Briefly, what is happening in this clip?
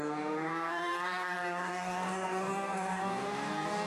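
Autocross touring car engines, 1400 cc class, running hard at high revs on a dirt track. The engine note falls and climbs back a few times as the drivers lift off and shift gears.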